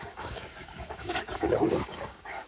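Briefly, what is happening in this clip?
Turkish shepherd dog panting.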